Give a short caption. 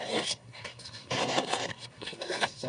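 Hand tools cutting and scraping pecan wood: a run of uneven rasping strokes with short gaps, as glued-in dowels are trimmed flush and the edges broken.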